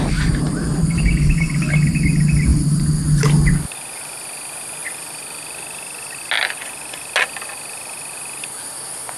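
Steady high-pitched chorus of swamp insects, with a long pulsing trill from about three and a half seconds in and a few sharp clicks. A low rumble stops suddenly about three and a half seconds in.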